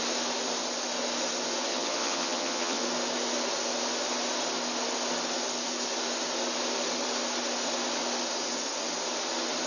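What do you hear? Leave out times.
Compressed-air paint spray gun hissing steadily while spraying, with a steady low hum underneath.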